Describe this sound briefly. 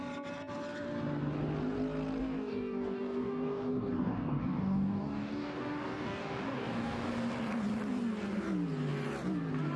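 GT3 race car engines at racing speed, among them the Audi R8 LMS EVO II's V10. The engine notes rise and fall again and again with acceleration and gear changes.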